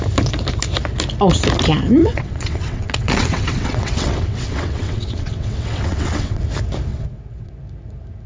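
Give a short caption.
Plastic dog-treat bag crinkling and rustling as it is handled and rummaged through.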